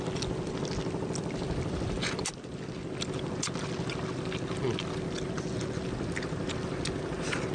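A boat engine running steadily at one pitch, a continuous drone under the scene. Scattered sharp clicks sit over it, with one loud snap about two seconds in and a smaller one about a second later.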